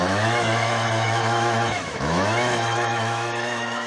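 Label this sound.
moped engine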